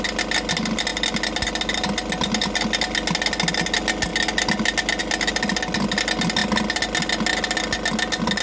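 Motor-driven piston unit running with a fast, even knocking. A loose half-oval part, apparently come off one of its two bolts, is striking inside the casing and has punched a hole through it.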